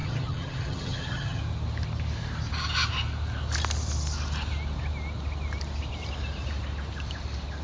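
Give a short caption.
Waterfowl calling a few short, honk-like times, faint against a low steady rumble, with light bird chirping in between.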